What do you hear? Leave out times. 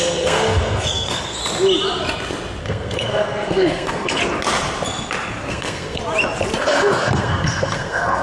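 Footsteps and repeated sharp thuds on a wooden sports-hall floor as a player moves about the badminton court, with indistinct voices echoing in the hall.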